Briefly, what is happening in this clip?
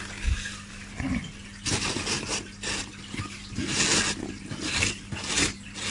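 Polystyrene packing peanuts rustling as a hand rummages through them, in bursts with short pauses.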